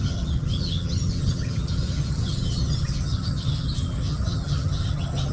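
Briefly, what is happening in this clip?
Outdoor ambience.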